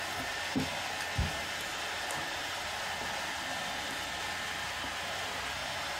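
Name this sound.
Lego bricks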